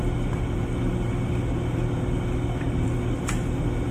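Steady low background hum, with a single faint click about three and a half seconds in.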